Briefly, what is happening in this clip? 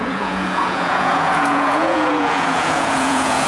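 Race car engines revving up and down as the cars slide through corners on a loose dirt track, over a steady hiss of tyres and gravel.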